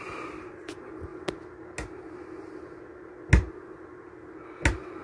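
A 12-volt rocker light switch being flipped several times: six short, sharp clicks at uneven gaps, the loudest two about 3.1 and 4.5 seconds in, over a faint steady low hum.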